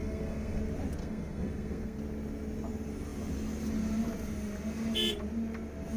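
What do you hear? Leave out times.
Caterpillar 320 excavator's diesel engine running steadily under load, heard from inside the cab, as its bucket pushes a small bulldozer stuck in mud.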